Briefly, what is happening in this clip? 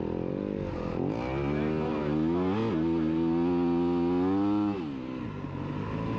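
Dirt bike engine ridden with a patient, gentle throttle on ultra-slippery ground to keep the rear tyre from sliding. The revs climb in about four long swells and fall back between them.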